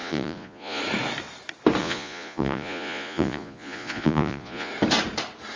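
Irregular knocks, bumps and rustles of handling and movement, with a few sharper thumps spread through it.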